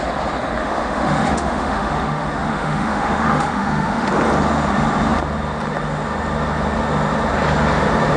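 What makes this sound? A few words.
diesel train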